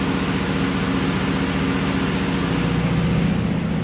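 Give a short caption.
Large diesel engine of a 1600 kW Kohler standby generator running at a steady speed during a load test: a continuous low drone with a steady hum of fixed pitch.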